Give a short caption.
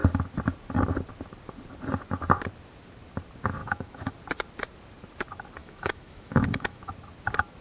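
Footsteps through forest undergrowth, with leaves and twigs crackling and brushing, in irregular clusters of short knocks and scrapes separated by brief pauses.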